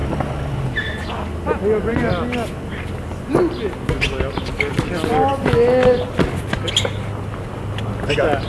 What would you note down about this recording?
and now, finishing up at PSP, a game of 4 on 4 develops.